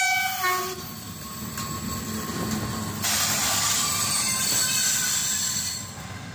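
EP1M electric locomotive's horn sounding a steady chord that cuts off about half a second in, then the locomotive and its passenger coaches running past close by, a steady rumble of wheels on the rails with a louder hiss while the locomotive body goes by.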